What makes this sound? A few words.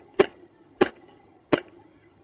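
airsoft pistol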